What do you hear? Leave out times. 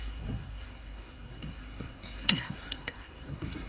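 Eating noises.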